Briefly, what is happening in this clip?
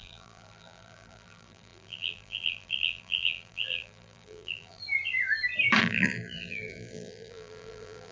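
A small bird chirping in short, quick notes, including a run of five evenly repeated chirps.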